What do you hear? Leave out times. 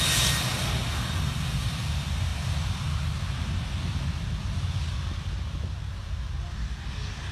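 Twin-engine narrow-body jet airliner on its takeoff roll.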